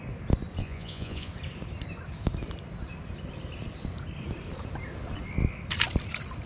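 Small birds chirping and calling over and over against a steady outdoor background. A few sharp knocks and a short rustle about five and a half seconds in come from hands handling fishing tackle close to the microphone.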